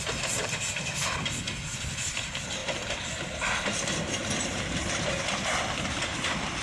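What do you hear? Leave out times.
Narrow-gauge Px29 steam locomotive running with its train.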